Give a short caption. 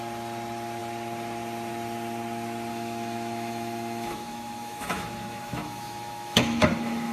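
Hydraulic power unit of an Enerpat T125 three-ram scrap metal baler running with a steady hum.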